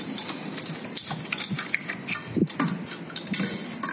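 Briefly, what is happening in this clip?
Irregular light clicks and knocks of a hand tool being handled against a truck's wheel hub, with some brief dull thuds.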